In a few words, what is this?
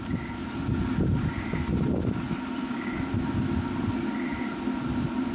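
wind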